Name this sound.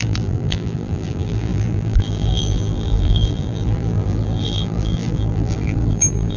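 metal tools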